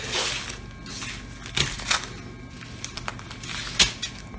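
Small plastic zip-lock bags of diamond-painting drills crinkling faintly as they are picked up and set down, with a sharper tap about four seconds in.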